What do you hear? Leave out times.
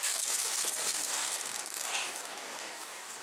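Wind buffeting the nylon canopy of a beach fishing shelter.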